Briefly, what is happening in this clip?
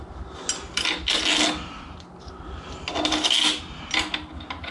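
Steel wrenches and a power steering pulley installer tool clinking and clicking as the tool is fitted on the pump's pulley and cranked on by hand. The clicks are short and irregular.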